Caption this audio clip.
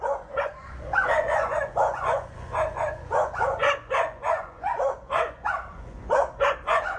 Sound effects > Animals
Ba Con Chó Sủa - 3 Dog Bark
3 dogs bark. Record use iPhone 7 Plus smart phone 2025.12.18 11:00